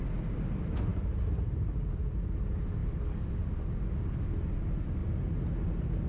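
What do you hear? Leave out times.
Steady cabin noise inside an Airbus A320-214.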